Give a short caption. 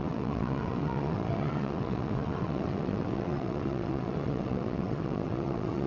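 MTR Kwun Tong line metro train running through a tunnel, heard from inside the train: a steady rumble of wheels on rail.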